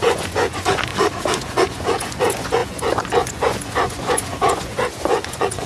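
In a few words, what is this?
dog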